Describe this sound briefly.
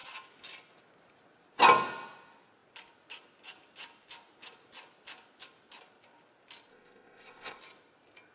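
New brake rotor knocking metal-on-metal as it goes onto the wheel hub.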